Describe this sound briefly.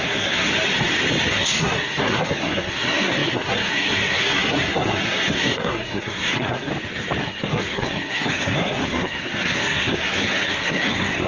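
Goods train's freight wagons rolling through close by, a loud continuous rumble with rapid clacking of the wheels over the rail joints.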